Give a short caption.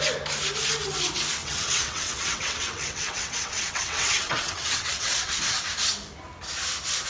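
A small sanding block rubbed by hand over wooden flooring planks, in irregular scraping strokes, with a few sharp wooden knocks as boards are handled.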